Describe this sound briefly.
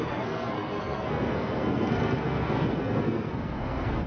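Steady rumble of an aerial tramway cabin and its overhead cable sheaves running.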